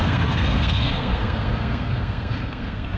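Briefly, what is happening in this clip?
British Rail Class 47 diesel locomotive 47813.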